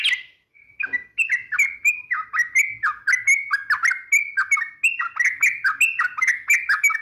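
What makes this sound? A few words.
bulbul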